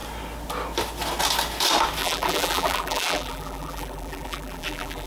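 Nylon fanny pack being broken open and a pistol drawn from the Kydex holster inside it: a run of short scraping rasps of fabric and plastic, the loudest about two and three seconds in, then a few faint ticks.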